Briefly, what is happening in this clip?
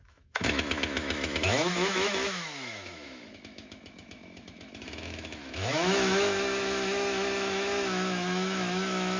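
Stihl MS 462 two-stroke chainsaw running.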